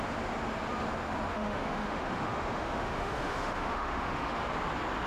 Hanazono train station, Kyoto - broken halogen, fast train passing